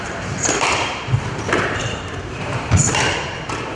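Squash rally: several sharp hits of the ball off rackets and the court walls, with a few short squeaks of the players' shoes on the wooden floor and some low thuds.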